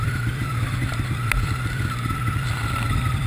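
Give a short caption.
Polaris snowmobile engine running, heard on board while riding a snowy trail, with a handful of sharp clicks and knocks.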